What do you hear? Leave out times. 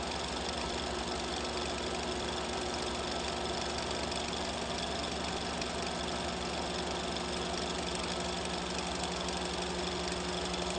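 Steady mechanical whirring and clatter of a motor-driven 8mm film mechanism running at an even speed, with a fixed hum that does not change with the picture.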